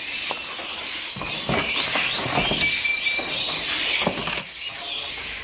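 Many caged songbirds chirping at once, short rising-and-falling calls repeating rapidly, with scattered light clicks and rustling among the cages.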